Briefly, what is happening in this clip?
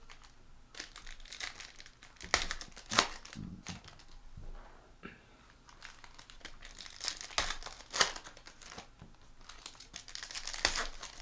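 Silver foil wrappers of 2018 Panini Prizm football card packs being torn open and crinkled by hand, one pack after another, in repeated short bursts of crackle.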